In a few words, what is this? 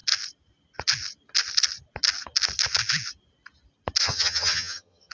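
phone typing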